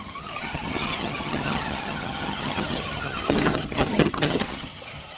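Radio-controlled scale crawler trucks running over rough trail ground, their motors and drivetrains going steadily. A cluster of sharp knocks and scrapes comes about three and a half to four and a half seconds in.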